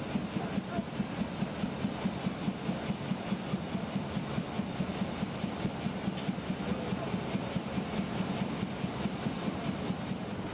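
Diesel locomotive engine idling close by, with an even pulsing beat about three times a second. Near the end the beat gives way to a smoother, more even noise.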